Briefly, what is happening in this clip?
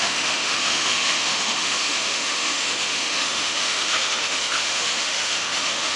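Battery-powered Plarail toy trains running on blue plastic track: a steady whir of small motors and gears with faint clicking of wheels over the track joints, swelling briefly as a train passes close by.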